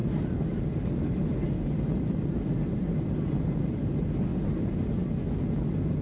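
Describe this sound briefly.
Steady cabin rumble of a Boeing 737-800 taxiing, its CFM56 engines at low thrust, mixed with tyre and airframe noise.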